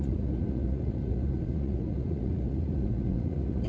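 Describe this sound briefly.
Steady cabin rumble inside an Airbus A320 on approach, the engine and airflow noise heard from a window seat.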